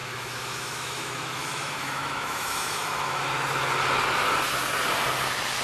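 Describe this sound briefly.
WDP4D diesel-electric locomotive, a two-stroke EMD engine, hauling a passenger train toward the listener.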